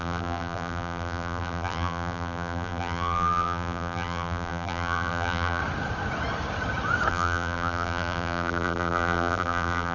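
Police car sirens giving several short rising whoops, the loudest about three and a half seconds in, followed by a steadier siren tone held through the rest, over a low rumble of car engines.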